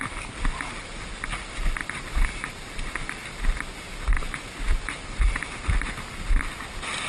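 Footsteps on a rocky sandstone ledge close to the microphone, irregular thuds and scuffs about two to three a second. The steps stop about six and a half seconds in, leaving a steady hiss.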